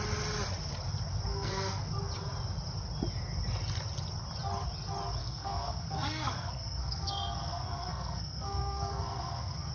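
Small electric motor of a Proboat Jet Jam RC jet boat whining faintly at a distance, its pitch holding, dropping, and cutting on and off in short pulses with the throttle. A steady high insect-like buzz and a low rumble run underneath.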